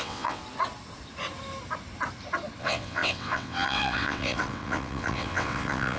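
Domestic ducks, Muscovy and mallard-type, giving a run of short calls, about three a second, with a longer call falling in pitch about three and a half seconds in.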